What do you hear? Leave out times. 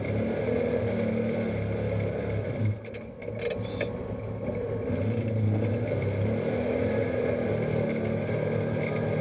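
Side-by-side UTV's engine running while driving a rough dirt trail, heard from inside the cab, its pitch rising and falling with the throttle.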